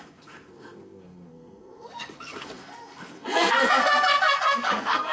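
Husky puppy yelping in play while being wrestled, a loud run of rapid, high-pitched squealing yelps that starts a little over halfway through after a few quieter rising whines.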